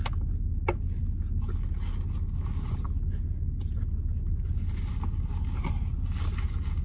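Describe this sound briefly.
Someone eating a McDonald's Big Mac: chewing with small clicks and crackles of mouth and paper wrapper.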